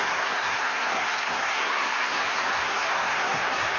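Studio audience applauding, a dense, steady clapping that holds at an even level.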